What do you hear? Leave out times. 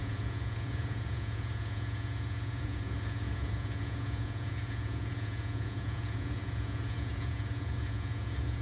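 Vibratory bowl feeder running steadily: a constant low electromagnetic hum with the continuous rattle of small plastic Rubik's Cube parts jostling in the stainless steel bowl and up its spiral track.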